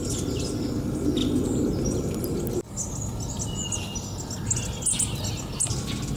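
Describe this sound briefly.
A flock of bushtits giving many short, high twittering calls, scattered irregularly throughout, over a steady low outdoor background hum.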